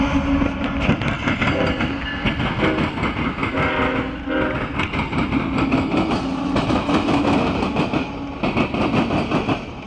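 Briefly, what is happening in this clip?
A CSX coal train passing close by.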